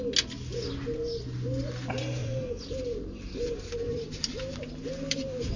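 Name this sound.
pigeon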